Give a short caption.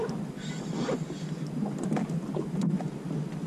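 Scattered knocks and taps of fishing gear being handled in a small aluminium boat.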